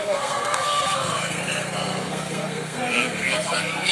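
Many people's voices talking and calling over one another in a crowd, with a low steady drone under them for about a second and a half in the middle.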